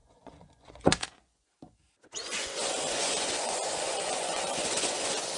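Handling noises and a sharp knock as the perforated metal back cover comes off a dusty old tube radio. About two and a half seconds in, a cleaning tool starts with a loud, steady rush of air, used on dust and spider webs.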